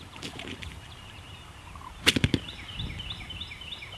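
Male wild turkeys sparring: wing flaps, and about two seconds in a short, loud burst of rapid strokes. A fast series of high chirps follows near the end.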